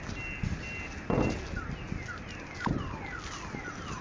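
Car alarm sounding, likely set off by the meteor's shock wave. It beeps steadily at first, then from about one and a half seconds in changes to a repeating run of quick falling whoops. Three loud thumps come about a second and a half apart, the first the loudest.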